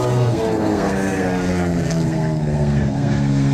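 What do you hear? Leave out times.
Grand Prix racing motorcycle engines at high revs passing the trackside.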